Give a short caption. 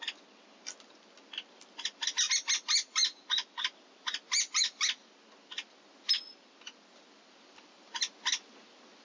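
Hairy woodpeckers calling: a juvenile's chattering begging calls, fed by the adult, come in three bursts of rapid short high notes, with single sharp notes in between.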